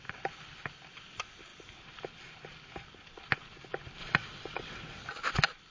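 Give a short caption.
Mountain bike tyres rolling fast over dry, rough dirt and stones.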